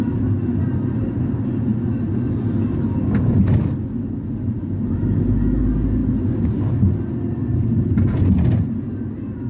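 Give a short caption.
Ford Transit minibus on the move, heard from inside the cabin: a steady low engine and road rumble.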